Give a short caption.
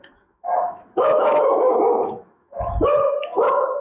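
Dogs barking repeatedly: about six loud barks in a row, a couple of them drawn out.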